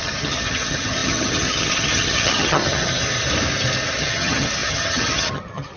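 Kitchen tap running into a stainless steel sink, the stream splashing over halved snake gourd as it is rinsed, with a single knock about two and a half seconds in. The water shuts off suddenly a little before the end.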